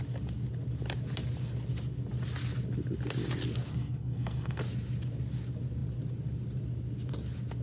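Sheets of paper handled and turned while leafing through a packet: scattered soft rustles and clicks over a steady low room hum.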